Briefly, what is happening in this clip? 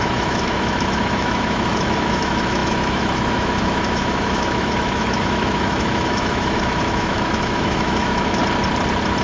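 Railway level crossing warning bells ringing without a break, one steady high ring over a fast, even rattle. They warn that the crossing is closed for an approaching train.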